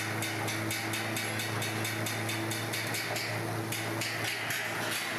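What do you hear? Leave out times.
Chudekar CS 5 single-shaft waste shredder running with a steady motor hum.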